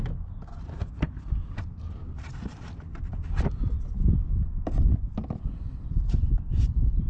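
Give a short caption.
Irregular clicks, knocks and scrapes of a screwdriver and hands working at the plastic retaining tabs of an engine cover.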